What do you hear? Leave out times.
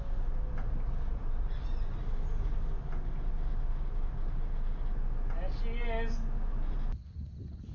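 A large 61-seat bus driving at highway speed, heard from inside the cabin: a loud, steady low rumble of engine and road noise, with light rattles and squeaks from the bus body.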